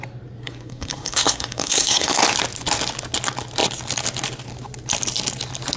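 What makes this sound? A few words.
card pack wrapper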